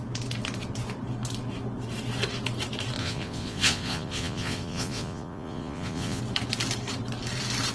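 A pleated paper baking cup crinkling and tearing as it is peeled off a homemade chocolate peanut butter cup, in a run of small, irregular crackles.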